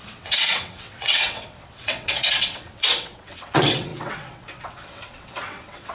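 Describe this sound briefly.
Hand tool working on the steel suspension parts.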